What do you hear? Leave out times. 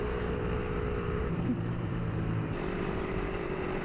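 Motorcycle engine running on the road, its note shifting in steps a few times, over a steady rush of wind and road noise.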